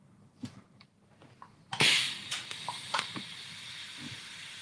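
A few small handling clicks, then about two seconds in a TIG welding arc strikes with a sudden crackle and holds as a steady hiss for about three seconds while a joint in a stainless steel exhaust pipe is tack-welded.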